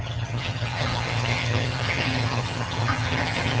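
Water from an aquarium siphon hose running steadily into a plastic bucket. The siphon has started and is flowing.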